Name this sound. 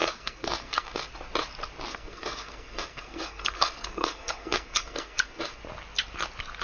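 eating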